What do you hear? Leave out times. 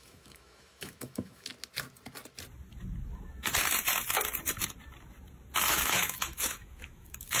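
Slime being squished, stretched and kneaded by hand, making crackly, crunching and popping sounds in uneven bursts with short quieter gaps between.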